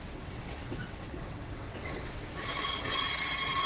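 Container freight wagons rolling past with a steady rumble; about two and a half seconds in a loud, shrill wheel squeal of several high tones sets in and cuts off sharply near the end.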